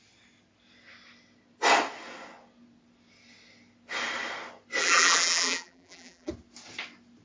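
A lifter's forceful breaths, three loud rushes of air, the third the longest, taken while bracing with dumbbells at the shoulders before a seated press. Two short knocks follow near the end.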